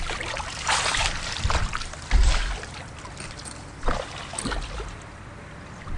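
Irregular knocks, rustling and a heavy low thump from handling on a fishing boat's front deck, with a low rumbling background.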